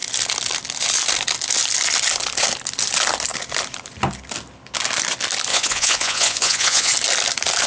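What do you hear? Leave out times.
Foil wrappers of 2024 Topps Series 2 baseball card packs crinkling and tearing as the packs are ripped open and handled, in irregular spells with short pauses.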